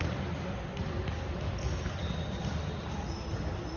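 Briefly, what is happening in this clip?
Basketballs bouncing on a hardwood gym floor.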